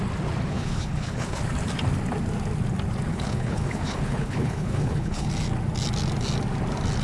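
Outboard motor running at low speed, a steady low hum, with wind on the microphone and water rushing past the hull.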